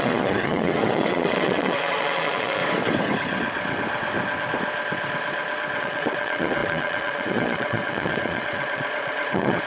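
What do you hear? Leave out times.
Linde H45D diesel forklift running, its engine and hydraulics giving a steady machine sound with several whining tones while the mast raises and lowers the forks.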